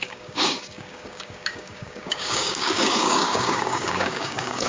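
Eating noises at the table: scattered light clicks, then a slurp lasting about two seconds from a little past two seconds in.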